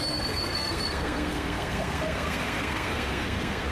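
Street noise of cars in a slow motorcade driving past close by, a steady low rumble of engines and tyres with crowd voices mixed in. A thin high-pitched tone sounds for about a second near the start.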